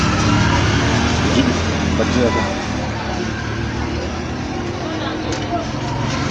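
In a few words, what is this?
traffic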